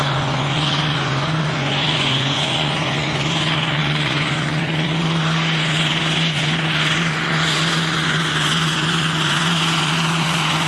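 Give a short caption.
Ford tractor's diesel engine run at full load on a pulling sled, holding a steady, loud note.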